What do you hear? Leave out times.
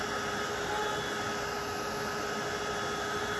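Spindle of a Shapeoko 5 Pro CNC router running at speed: a steady whine over a rush of air.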